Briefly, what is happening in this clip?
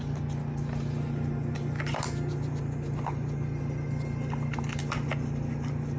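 A plastic dog treat-puzzle toy clacking as a Yorkie puppy noses and flips its red dome covers: a few sharp clicks.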